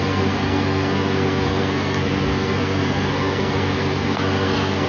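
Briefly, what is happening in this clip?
A steady machine hum, a fan-like drone holding several low tones under a hiss, with a few faint clicks.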